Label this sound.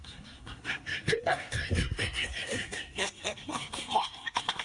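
laughter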